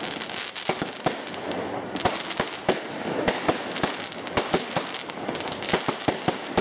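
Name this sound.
fireworks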